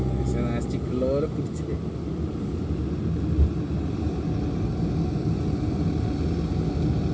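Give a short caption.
Steady hum of a vehicle's engine with tyre and road noise while driving, heard from the moving vehicle.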